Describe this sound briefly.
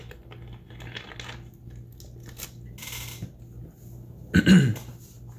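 A person taking a drink.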